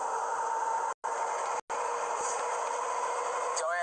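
Steady road and engine noise inside a Ford truck's cabin at highway speed, about 70 mph, with a constant hum. The sound cuts out completely twice for a split second, about a second in and again a little later.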